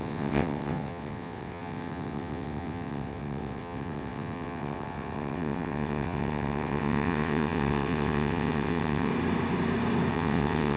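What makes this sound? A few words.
excavator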